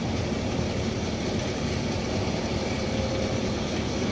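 Vehicle engine idling: a steady low hum with no change in pitch.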